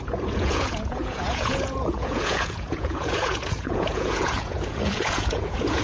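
Footsteps wading through shallow seawater on a tidal flat, sloshing and splashing about once a second.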